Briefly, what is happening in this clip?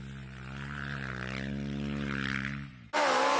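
Dirt bike engines revving in a run of short separate clips.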